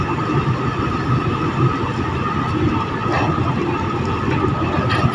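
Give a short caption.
Steady low engine rumble of ships at the quay, with a faint steady hum above it and no sudden events.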